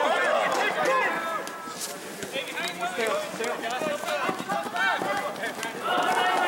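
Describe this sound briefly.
Several voices shouting and calling out at once, overlapping throughout, during an outdoor soccer match.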